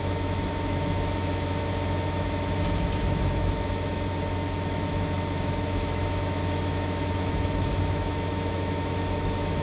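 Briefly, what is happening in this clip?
John Deere 317G compact track loader's diesel engine and hydraulic drive running steadily under load as a Fecon Stumpex stump grinder bores into a tree stump, a constant drone with one or two brief knocks.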